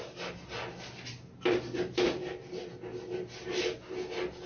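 Chalk scratching on a chalkboard as a word is written, in a run of short strokes, with two louder strokes about one and a half seconds in.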